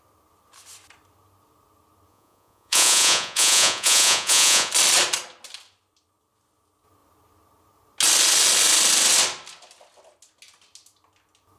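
CO2-powered replica Thompson M1A1 BB submachine gun firing: about six short bursts in quick succession, then one longer full-auto burst of about a second and a half, trailing off in a few faint rattles.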